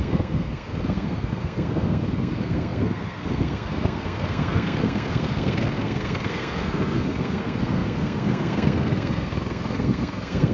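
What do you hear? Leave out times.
Several Sikorsky CH-53 heavy-lift helicopters running with rotors turning: a steady, loud rotor and turbine noise with a rapid low chop.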